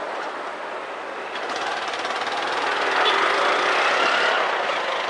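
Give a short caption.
Traffic and road noise heard from a moving car in city streets.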